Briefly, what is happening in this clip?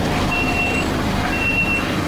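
Kubota SVL compact track loader backing up.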